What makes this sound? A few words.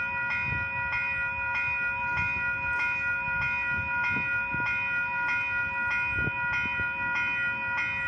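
crossing bell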